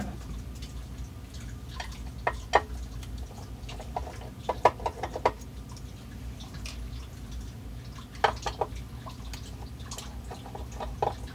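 Scattered small clicks and taps, in short clusters, of hands and a screwdriver handling the cueing lift mechanism on the underside of a Technics SL-1300 turntable, over a steady low hum.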